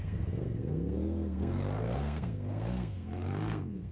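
RZR-based rock bouncer's engine idling, then revved hard three times in quick succession with a rushing noise over the revs, before dropping back toward idle near the end.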